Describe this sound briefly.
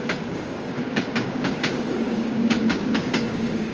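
Scattered knocks and clatter from a large wooden crate being wheeled on a two-wheeled hand truck.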